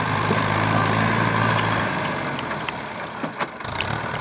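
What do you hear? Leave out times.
Mahindra tractor's diesel engine running and revving up several times, its pitch climbing with each rev and settling back between. It is labouring to move the tractor through a soft, muddy field while men push it.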